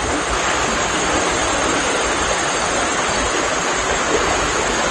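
Steady rush of water flowing in a shallow, rocky trout stream.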